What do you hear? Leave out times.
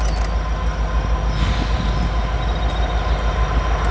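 A freight train led by several diesel locomotives approaching and drawing near.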